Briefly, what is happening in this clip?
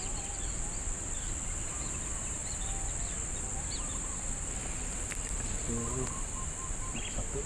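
Steady high-pitched drone of insects.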